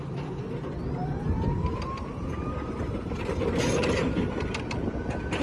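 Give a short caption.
Forklift driving.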